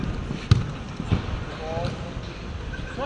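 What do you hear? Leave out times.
Players shouting to each other during a football game, with the thuds of the ball being kicked.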